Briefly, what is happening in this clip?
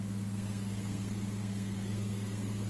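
Grain-bin drying fan and electric auger motor running together: a loud, steady low hum over a rush of air, as the fan forces air through the bin and out the auger.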